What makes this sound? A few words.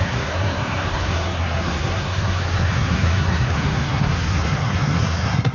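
siren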